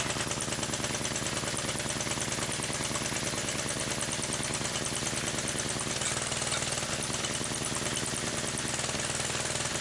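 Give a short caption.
A small engine-driven water pump running steadily with a rapid, hard engine beat.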